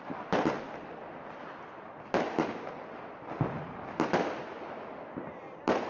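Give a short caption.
Aerial fireworks going off.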